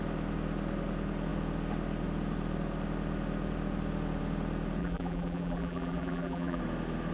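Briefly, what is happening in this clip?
Skid-steer loader engine running steadily.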